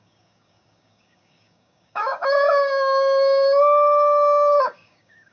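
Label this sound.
rooster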